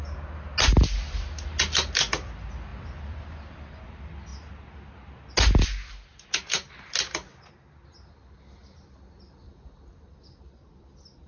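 Two shots from a CZ 457 LRP bolt-action .22 LR rifle firing Geco rimfire ammunition, about five seconds apart. Each shot is followed about a second later by three or four quick clicks of the bolt being worked to chamber the next round.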